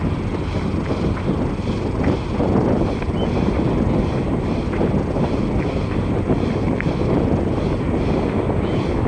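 Wind buffeting the microphone, a steady low rumble with no clear pitch.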